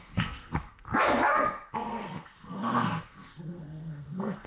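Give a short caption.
Two dogs play-fighting, growling and barking in rapid short bursts.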